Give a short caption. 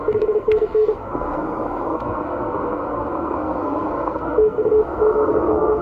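Icom IC-7600 shortwave transceiver receiving on the 17 m band in CW mode: a steady band hiss.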